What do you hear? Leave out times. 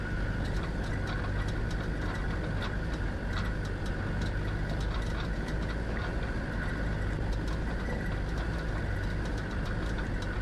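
Land Rover Defender TD5 90's five-cylinder turbodiesel engine running steadily, with a steady high whine over it and scattered clicks and knocks.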